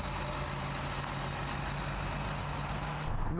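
Coach bus's diesel engine running with a steady low hum, cut off suddenly about three seconds in, where a man's voice begins.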